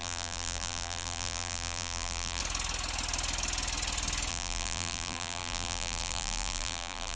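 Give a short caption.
Eicher 480 tractor's diesel engine running steadily under load while working a rotary implement through a flooded, muddy field.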